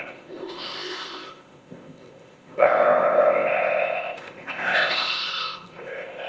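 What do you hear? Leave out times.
Sheep and goats bleating: about six calls, some long and some short.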